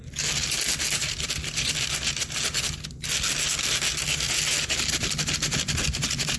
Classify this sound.
Sound effects > Objects / House appliances